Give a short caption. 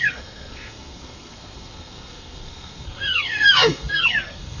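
Cow elk mews and chirps: about twenty short, high calls, each sliding down in pitch, coming singly and in quick runs of two or three.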